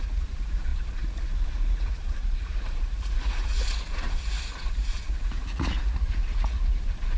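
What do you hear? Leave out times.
Wind buffeting the microphone as a low rumble over the hiss of choppy sea water around a small boat.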